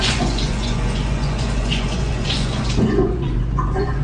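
Bathroom sink faucet running into the basin, with a few splashes as cupped hands throw water onto the face.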